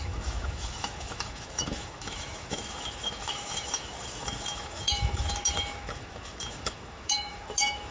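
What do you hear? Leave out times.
A thin rod stirring scrap connector pins in a glass beaker of dilute hydrochloric acid, tapping and clinking against the glass.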